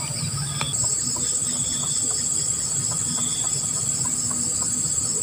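Steady high-pitched trilling of insects, several at different pitches at once, the highest growing louder about a second in.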